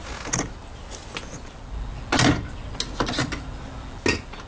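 Plastic trim covers on a Ford F-150's inner door panel being pried out with a pointed metal tool: a series of sharp plastic clicks and snaps, the loudest about two and a half seconds in and another near the end.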